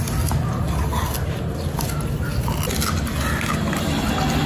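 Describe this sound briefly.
Golden retriever chewing and biting into a stalk of purple sugarcane: faint, irregular crunches as its teeth tear the fibrous cane.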